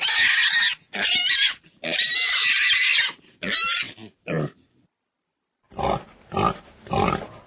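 Domestic pig squealing five times in quick succession, with high-pitched, wavering calls. After a pause it grunts four times near the end.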